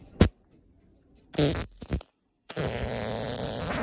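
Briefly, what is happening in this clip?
High-voltage step-up transformer module arcing across the leads of a small LED: a loud crackling buzz in spurts.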